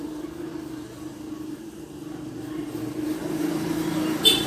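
Low, steady engine hum of a motor vehicle that grows louder over the second half, with a single sharp click near the end.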